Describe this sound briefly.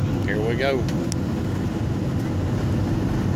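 Steady, loud cabin noise of a Southwest Airlines Boeing 737 in flight, heard from a window seat over the wing. It is a deep roar of jet engines and airflow.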